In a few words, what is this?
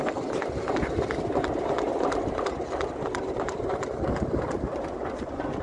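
machinery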